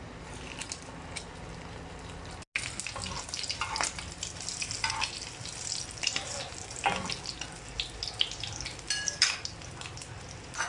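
Egg-coated chicken shami kebabs sizzling in hot oil on a flat griddle pan, with scattered spitting crackles. The sound cuts out briefly about two and a half seconds in, and the crackling is busier and louder after that.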